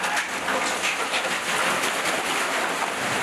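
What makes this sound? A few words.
demolition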